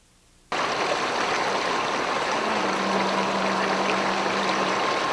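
A stream of running water, which cuts in abruptly just under a second in and then runs steadily.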